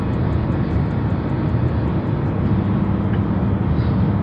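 Steady road and engine noise inside a moving car's cabin, mostly low in pitch and even throughout.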